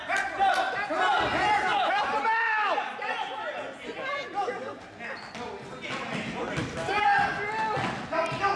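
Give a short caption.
Basketball bouncing on a gym floor during play, with overlapping crowd voices and shouting in an echoing gymnasium.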